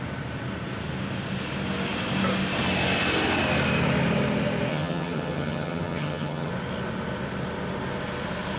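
A motor scooter passes close by, its engine noise swelling to loudest about three and a half seconds in and then fading. Under it, a truck engine runs steadily, powering the crane truck's hydraulics.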